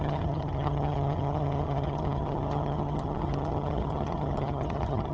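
Engine and road noise heard from inside a moving vehicle's cab: a steady low drone with a faint hum and a few light clicks.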